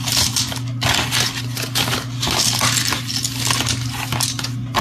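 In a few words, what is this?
plastic bag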